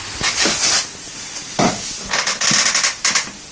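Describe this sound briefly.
Handling noise.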